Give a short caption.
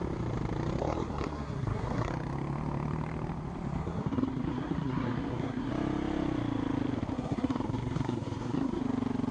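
KTM 450 EXC enduro motorcycle's single-cylinder four-stroke engine running off-road, revs rising and falling.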